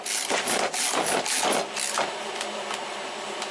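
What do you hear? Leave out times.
Irregular scratching, rubbing and knocks from marking and handling a stack of screwed-together chipboard panels, the marker dragging along the wood between taps. A steady faint hum runs underneath.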